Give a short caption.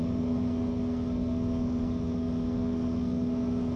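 Light aircraft's piston engine and propeller running steadily, heard inside the cabin.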